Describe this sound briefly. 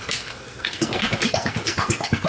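Sliced turkey sausage sizzling in a nonstick frying pan, with the clinks and knocks of utensils and the pan being handled.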